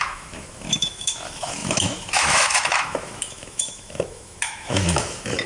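Irregular metallic clinks and clatters of scooter folding-mechanism parts, nuts and hand tools being handled on a workbench.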